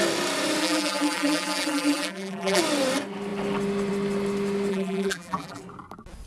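Metal lathe running with a steady motor hum while a large 1-inch drill bit in the tailstock bores into the spinning workpiece, with a lot of chatter. A loud cutting noise lasts about two seconds, the machine's note dips about two and a half seconds in, and the hum stops near the end.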